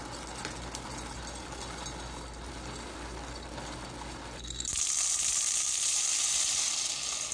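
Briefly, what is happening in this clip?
Dried soybeans pouring from a plastic bag into a glass measuring cup, a steady rattle of beans clicking against the glass.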